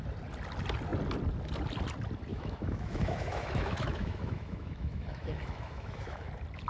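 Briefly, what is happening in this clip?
Wind buffeting the phone's microphone, a steady low rumble with gusty noise over it.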